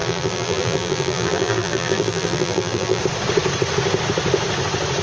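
Small yacht's outboard motor running flat out under heavy load, a steady rapid pulsing, as it drives the boat against a strong incoming tide through shallow water. Wind and water rush run underneath it.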